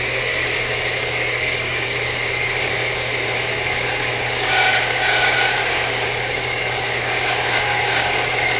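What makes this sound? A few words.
machine motor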